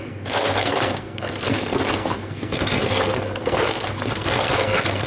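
Sheets of baking paper crinkling and rustling in irregular bursts as they are handled around a rolled-out sheet of shortcrust pastry.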